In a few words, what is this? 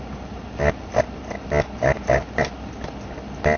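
desoldering gun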